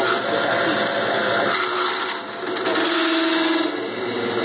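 Metal lathe running while a drill bit held in the tailstock chuck bores into the spinning metal workpiece, cutting continuously. The noise dips briefly a little past halfway, then swells with a short low whine.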